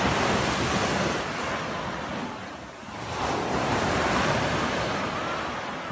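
Small waves breaking and washing up a sandy beach. The surf swells twice, about three seconds apart.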